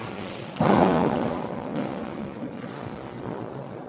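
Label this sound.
thump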